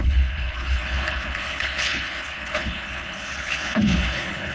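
Ice hockey play close to a goal net: sharp clacks of sticks and puck over rink noise, a loud crack just after the start and a heavier thump about four seconds in.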